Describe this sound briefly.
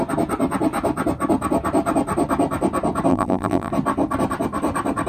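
A round scratcher tool rubbed rapidly back and forth over a $5 Pennsylvania Lottery Power Shot scratch-off ticket, scraping off the coating in quick, even strokes.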